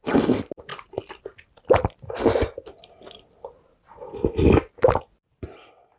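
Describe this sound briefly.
Close-miked eating.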